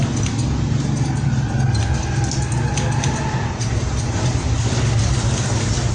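Steady low mechanical hum filling the barber shop, with faint snips of barber's scissors trimming a beard.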